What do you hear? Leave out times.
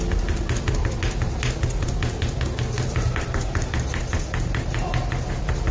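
Sponge dauber dabbing white gesso onto an MDF clock base.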